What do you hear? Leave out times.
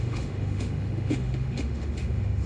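Close-up mouth sounds of chewing and biting crunchy raw vegetables with rice.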